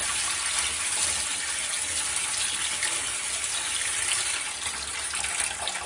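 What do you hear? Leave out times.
Kitchen tap running into a stainless-steel sink, the water pouring through rice in a plastic colander as the rice is rinsed by hand to wash off its surface starch.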